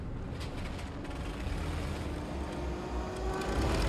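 Film soundtrack of a crashing First World War biplane: its engine drones over a heavy low rumble, the pitch slowly rising through the second half as the plane comes down.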